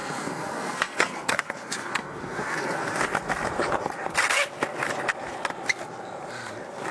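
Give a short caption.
Skateboard wheels rolling on smooth concrete, with repeated sharp clacks of the board's tail popping and the board landing during flatground tricks.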